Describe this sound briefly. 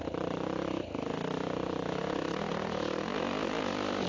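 Dirt bike engine revving up and falling off again and again as the rider accelerates and shifts around the motocross track, heard from a helmet camera.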